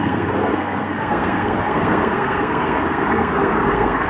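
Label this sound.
car interior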